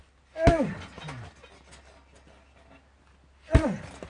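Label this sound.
punching bag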